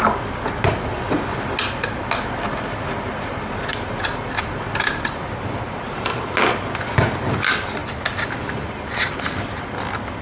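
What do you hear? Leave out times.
Irregular small clicks, taps and clacks of a Canon PowerShot G12 compact camera's body and parts being handled and pried apart during disassembly, with a few louder clacks spread through.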